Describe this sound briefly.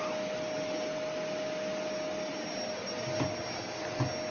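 Bagless cyclonic canister vacuum cleaner running steadily, a constant whine over its rushing suction hiss, with occasional light knocks and bumps.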